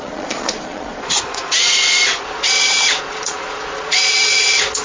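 Vigrue cordless electric screwdriver running in three short bursts, about half a second each, with a steady motor whine, as it backs screws out of a soldering iron's plastic handle.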